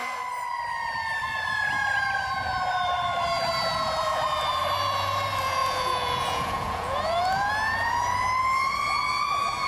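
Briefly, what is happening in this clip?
Fire engine siren wailing as Engine 39, a Spartan pumper, responds.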